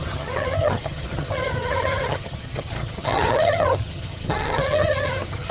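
Newborn kittens mewing faintly: four short, high, wavering cries, a second or so apart.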